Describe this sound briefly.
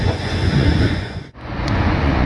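Outdoor ambience of wind rumbling on the microphone, with road traffic in the background.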